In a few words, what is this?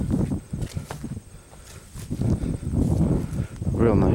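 footsteps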